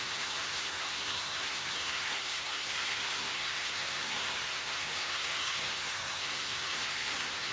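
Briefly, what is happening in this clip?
Beef and pepper stir-fry sizzling in a pan over high heat.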